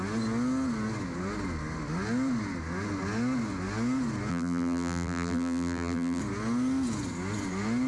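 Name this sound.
snowmobile engine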